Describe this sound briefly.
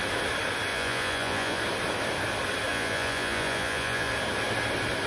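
Handheld hair dryer running steadily on one setting: a constant rush of blown air with a faint steady high whine from its motor.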